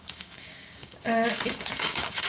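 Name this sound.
paper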